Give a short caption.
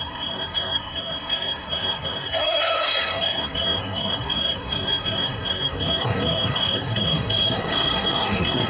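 2TE116 twin-section diesel locomotive approaching.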